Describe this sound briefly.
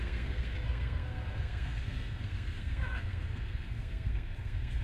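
Double-stack intermodal freight cars rolling past with a loud, steady rumble and clatter.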